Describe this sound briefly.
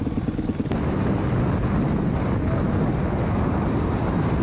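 Honda CRF450X's single-cylinder four-stroke engine running at low revs, its firing pulses distinct.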